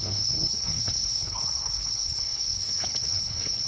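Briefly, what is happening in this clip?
Insects buzzing in one steady, unbroken high-pitched drone, with scattered faint clicks and rustles.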